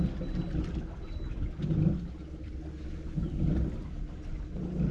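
Wind buffeting the microphone: an uneven low rumble that swells and fades in gusts.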